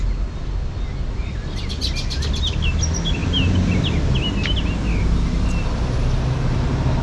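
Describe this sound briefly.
Birds chirping in short calls over a steady low rumble.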